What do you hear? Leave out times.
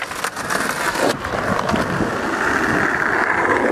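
Skateboard wheels rolling over concrete, a continuous rough rumble broken by a few brief drops.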